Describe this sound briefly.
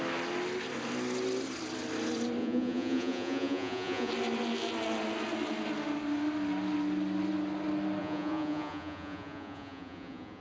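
Several track-day sports cars lapping the circuit, open Seven-style roadsters among them, their engines at hard throttle with the pitch rising and falling through gear changes as they pass.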